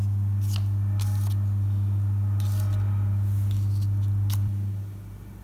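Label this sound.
electrical hum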